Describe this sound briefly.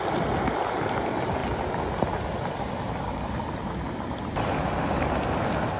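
Jetboil MiniMo backpacking stove's gas burner running steadily under its pot, a constant rushing noise as the water heats toward a boil.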